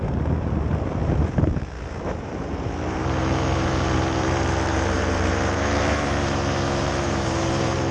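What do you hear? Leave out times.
Paramotor engine and propeller running steadily in flight, its pitch wavering slightly.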